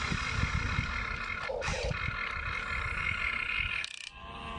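Small electric motors of an RC excavator whining steadily as the boom and bucket move, over a crackling rumble of stones and dirt. The sound breaks off briefly about three and a half seconds in.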